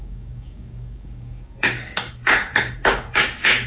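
A pair of hands clapping in a quick even series, about four claps a second, starting about two seconds in after a near-quiet stretch.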